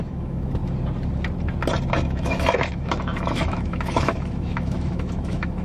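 Steady low hum of a car's engine idling, heard from inside the cabin, with scattered light clicks and brief rustling of people moving in their seats.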